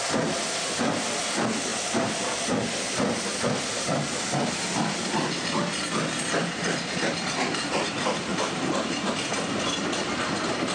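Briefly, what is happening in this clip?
Metropolitan Railway No. 1, an E class 0-4-4T steam tank locomotive, hissing steam.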